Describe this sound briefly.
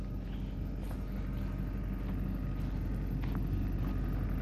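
Steady low engine rumble, growing gradually louder.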